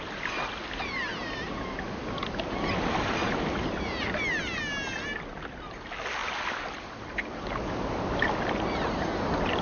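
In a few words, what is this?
ocean waves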